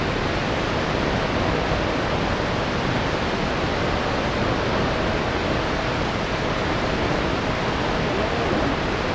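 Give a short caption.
Steady static hiss from a Grundig S350DL receiver tuned to the 27.028 MHz CB channel while no station is talking. This is the atmospheric noise (QRN) of a skip opening, with a faint whistle that comes and goes.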